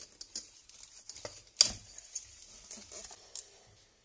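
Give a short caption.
Baking paper crinkling, with a few sharp clicks and knocks from a metal springform cake pan being handled.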